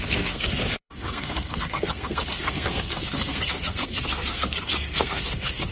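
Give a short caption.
Guinea pigs chewing fresh grass: fast, faint crunching and nibbling clicks.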